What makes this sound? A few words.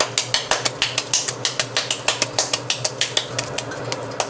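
hand slapping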